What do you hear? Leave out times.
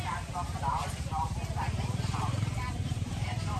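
People talking at a market over a steady low rumble of a small engine running.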